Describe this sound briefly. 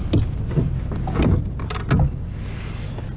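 Several short, hollow knocks with some rustling as a plastic fish-measuring board is handled against a pike and the kayak.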